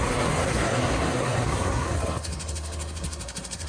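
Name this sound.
tractor engine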